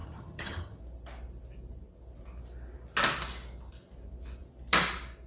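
Small clicks and scrapes of tools and hardened sugar candy being handled on a stainless steel tray, with two louder knocks about two and a half and four and a half seconds in.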